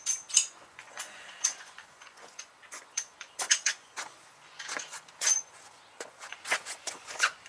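Irregular sharp clicks and taps, a few with a brief high metallic ring: small steel suspension hardware (washers, nuts, bolts) being picked up and knocked together.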